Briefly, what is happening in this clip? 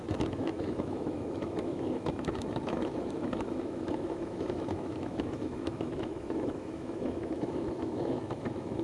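Model diesel multiple unit running over pointwork: a steady hum with irregular sharp clicks of its wheels crossing points and rail joints.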